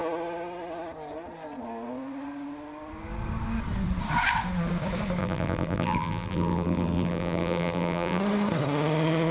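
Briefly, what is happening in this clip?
Rally cars passing at speed on a gravel stage, one after another: engines revving hard, pitch climbing and dropping again and again through gear changes and lifts, over tyre and gravel noise.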